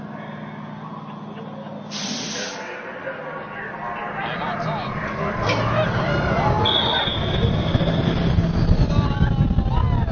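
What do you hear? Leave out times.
Test Track ride vehicle speeding up onto the high-speed outdoor run.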